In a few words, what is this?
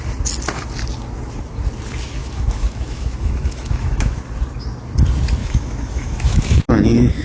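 voices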